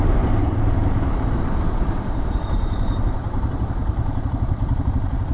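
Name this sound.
motorcycle engine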